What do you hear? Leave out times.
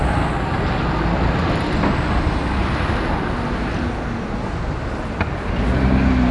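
A single-deck bus drives past close by.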